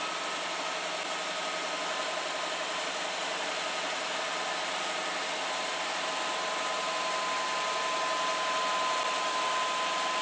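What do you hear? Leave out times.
Diesel locomotives leading a CN freight train approaching: a steady engine and cooling-fan roar that slowly grows louder, with a faint steady whine on top.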